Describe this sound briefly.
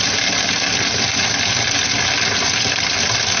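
Toilet tank refilling after a flush: the Fluidmaster fill valve hisses steadily at low, gravity-fed 20 psi water pressure, while the refill tube runs water into a plastic jug.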